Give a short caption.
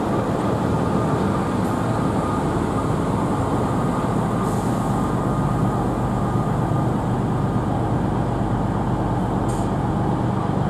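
Northern Pacer diesel railbus moving through the station.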